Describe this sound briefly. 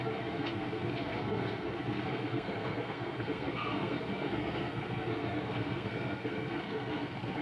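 A gas burner running on a high flame, a steady rushing noise, as it heats a cast-iron sizzling plate.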